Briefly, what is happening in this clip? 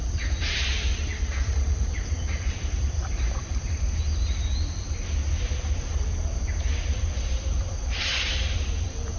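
Steady high-pitched insect drone over a low, steady rumble.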